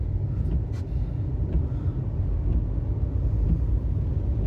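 Cabin noise of a Mitsubishi Shogun 4x4 driving through floodwater: a steady low rumble of engine and tyres, with a single click about a second in.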